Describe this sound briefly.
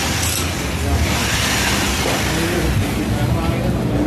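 A steady low machine hum.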